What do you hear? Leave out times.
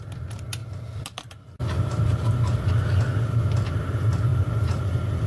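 Light clicks and taps of brass tank panels and a small flux brush being handled on a workbench, over a steady low hum.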